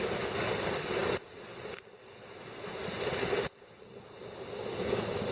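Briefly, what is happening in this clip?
Loud, steady rush of a waterfall pouring down a rock canyon.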